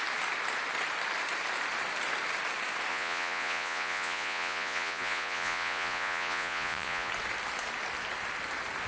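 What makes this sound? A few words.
audience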